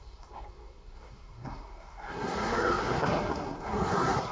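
Radio-controlled car driving over a dirt track: about two seconds in, the motor and the tyres churning the dirt get loud, with a brief dip shortly before the end.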